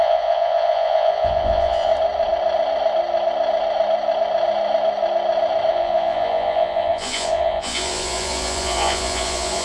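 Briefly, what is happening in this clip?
MODSTER Digger 1:14 RC excavator running, a steady electric whine as its boom and bucket move.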